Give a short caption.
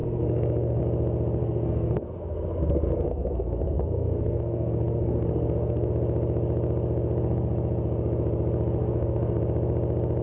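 Exhaust of a 2008 Ford Mustang GT's 4.6-litre V8, running through GT500KR/FR500S mufflers while driving, with a steady drone at cruise.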